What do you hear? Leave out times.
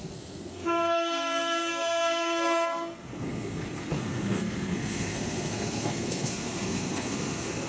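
Yellow railway track-maintenance machines running along the rails.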